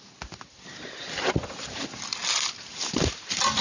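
Dry grass and stalks rustling and crackling close to the microphone, in short irregular bursts that grow louder in the second half.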